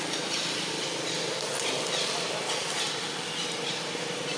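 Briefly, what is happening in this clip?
A steady low engine hum.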